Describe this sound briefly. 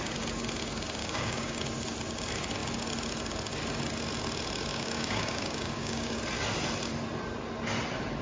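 Robotic MIG welding arc crackling steadily as the torch runs along a seam.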